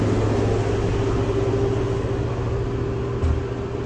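Steady mechanical hum, a low drone with a higher steady tone above it, with a couple of faint knocks near the end.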